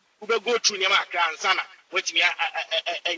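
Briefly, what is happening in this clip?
A man speaking.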